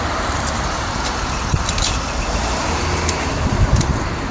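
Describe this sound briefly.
Road traffic on a city street: a steady wash of cars passing.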